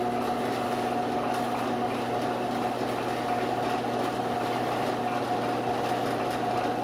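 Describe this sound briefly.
Horizontal metal-cutting band saw running, its blade cutting through a 2.5-inch 1144 stress-proof steel round bar with a steady mechanical whir.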